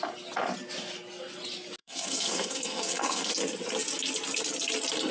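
Two short handling sounds in the first second. Then water starts abruptly and runs steadily from a tap, splashing.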